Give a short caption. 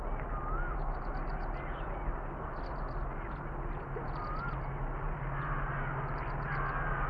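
Crows cawing.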